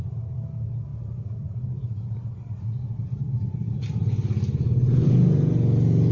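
An engine running with a steady low rumble, growing louder about four and a half seconds in.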